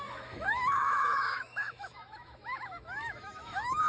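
Children laughing and shrieking excitedly, with one long high-pitched squeal about a second in and shorter squeals after it.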